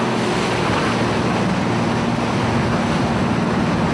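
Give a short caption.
A motorboat's engine running steadily.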